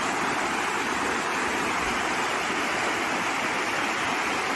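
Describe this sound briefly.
Stream water rushing down a rock chute in a small cascade.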